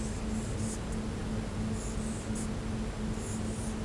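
Marker pen writing on a whiteboard: several short, faint scratchy strokes with brief pauses between them, over a low steady hum.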